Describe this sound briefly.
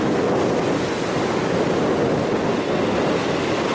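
Sea waves breaking and washing up a pebble beach in strong wind, with wind buffeting the microphone.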